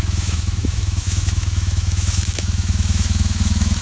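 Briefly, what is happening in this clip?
BMW GS adventure motorcycle's boxer-twin engine running just after starting, the bike ridden slowly through a rough forest rut.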